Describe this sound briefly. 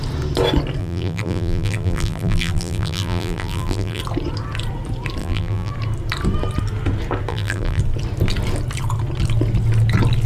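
Close-miked eating sounds: wet chewing and lip smacks, with fingers squishing and mixing oily mutton fat curry into rice, as many short wet clicks over a steady low hum.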